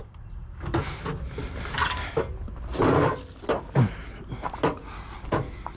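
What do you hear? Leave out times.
Scattered knocks and clunks of junk items being handled and set down.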